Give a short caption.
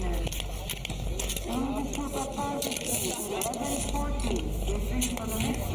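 Voices talking or calling in the background over the rink's steady ambient hum, with scattered sharp clicks.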